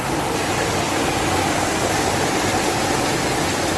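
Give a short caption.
Steady outdoor background noise, an even rushing hiss like wind or distant running water, with a low wavering rumble.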